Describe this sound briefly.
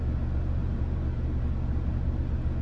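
A steady low hum of background room noise, even throughout, with no distinct clicks or knocks.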